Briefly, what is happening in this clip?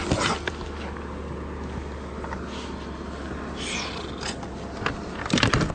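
Knocks and clatter of gear being handled on a plastic fishing kayak.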